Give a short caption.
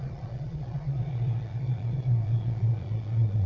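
A low motor drone whose pitch slowly falls while it grows louder.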